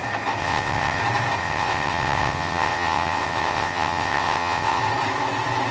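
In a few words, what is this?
blender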